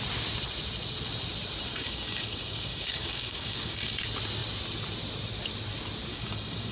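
Leafy undergrowth rustling and crackling as hands work through the plants, with a few sharp snaps of stems or twigs, the loudest about three and four seconds in.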